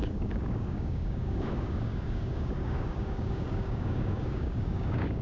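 Wind buffeting the microphone of a fishing boat under way on open sea, a steady low rush with the faint drone of the boat's motor underneath.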